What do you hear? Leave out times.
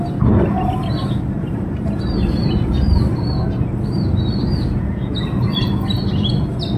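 Small birds chirping in many short high calls over a steady low background hum.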